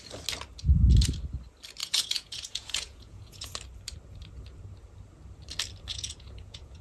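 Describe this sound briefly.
Small plastic clicks, snaps and rattles of a transforming ambulance robot toy's parts being folded and clicked into place by hand, with a few louder knocks.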